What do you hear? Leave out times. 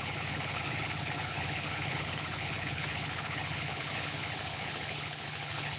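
Log band sawmill running, its blade cutting a slab from a large log with a steady loud drone.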